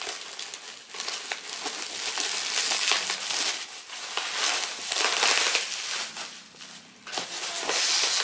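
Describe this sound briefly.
Plastic bubble wrap, wrapped in a double layer around a parcel, crinkling and crackling as it is pulled off and unwrapped by hand, in an uneven run of rustles and small crackles.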